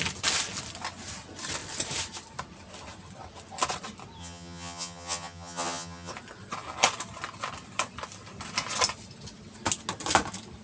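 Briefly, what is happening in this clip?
Scattered clicks, taps and plastic rustling of packaging and keyboard parts being handled.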